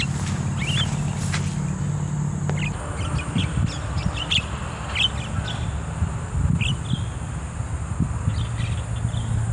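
Javan mynas giving short, scattered chirps and calls, over a steady low hum.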